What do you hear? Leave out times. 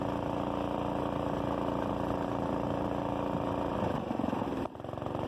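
Manco go-kart's 5 hp flathead single-cylinder Briggs & Stratton engine running hard at a steady speed under way, dipping in speed now and then. It drives through a torque-converter belt that is worn out.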